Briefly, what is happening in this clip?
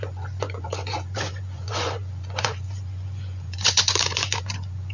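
Scattered small clicks and taps of hands handling parts and tools.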